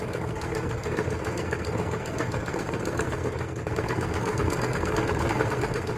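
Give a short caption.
Domestic sewing machine stitching a fabric strip onto a cotton bodice piece.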